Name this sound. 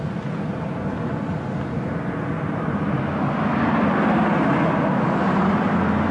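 jet airliner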